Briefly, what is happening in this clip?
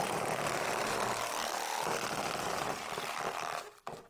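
Small DC motor spinning an oversized eccentric weight, shaking a 3D-printed scribble-bot platform so its felt-tip pen legs rattle against the paper.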